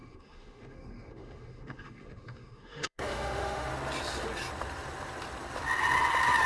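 Road vehicle noise: a faint rumble of traffic, then an abrupt cut about two and a half seconds in to a much louder, steady rush of road and engine noise, with a high steady tone joining near the end.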